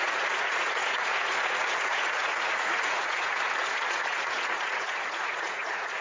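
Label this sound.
audience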